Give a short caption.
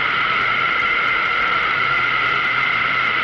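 Yamaha XJR air-cooled inline-four motorcycle engine running steadily under way, with wind rush over the bike.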